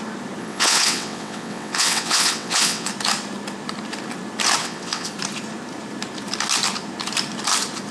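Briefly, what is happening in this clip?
Plastic 3x3x5 twisty puzzle being turned by hand: its layers click and clack in sharp, irregular clicks, sometimes two or three in quick succession, with short pauses between turns.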